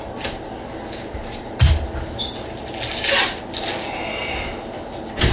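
Gloved hands handling a stack of baseball trading cards: a sharp knock about one and a half seconds in, then short rustles of cards sliding against each other, the last with a dull thud near the end.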